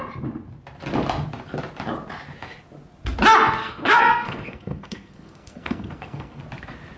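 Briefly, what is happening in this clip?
Small dog barking in short, high-pitched yaps that come on and off.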